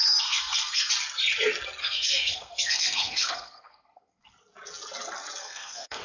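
Thick masala sizzling and crackling in hot oil in a pan as fried kingfish steaks are laid into it. The sizzle breaks off for about half a second midway, then carries on softer and steadier, with one sharp click near the end.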